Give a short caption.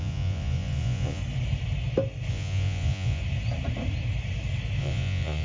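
A steady low engine-like drone, with scattered light clicks and knocks as bare copper ground wire is handled and worked into a metal meter base.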